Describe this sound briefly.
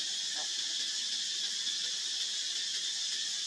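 Steady, high-pitched insect chorus, a continuous drone of the kind cicadas make, with no break or change.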